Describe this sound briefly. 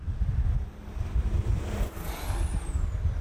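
Turbocharged 1HZ straight-six diesel of a Toyota LandCruiser 105 rumbling unevenly as it moves off.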